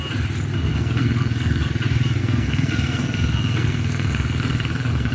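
Small motorcycle engine running steadily, with a fast low pulse. It grows louder about half a second in.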